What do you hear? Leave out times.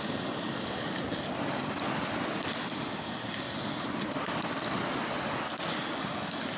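Wood campfire burning softly.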